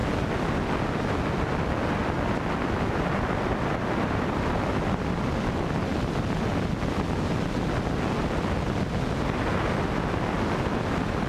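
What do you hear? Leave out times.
Steady rush of wind on the microphone over the running engine and propeller of a single-engine light aircraft in level flight.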